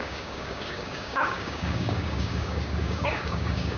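Two short, sharp dog yips, one about a third of the way in and one near the end, over a low steady motor hum that sets in about halfway.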